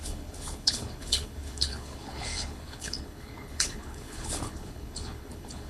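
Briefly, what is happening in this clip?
Fingers mixing cooked rice with mashed beetroot bharta by hand.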